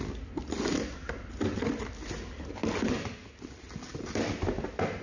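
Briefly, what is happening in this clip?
Packing tape and cardboard flaps of a shipping box being torn and pulled open, in irregular rips and crackles.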